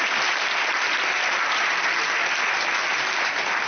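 An audience of schoolchildren and adults applauding, loud and steady.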